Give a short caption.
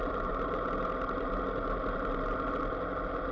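Engine of a moving road vehicle running steadily under way.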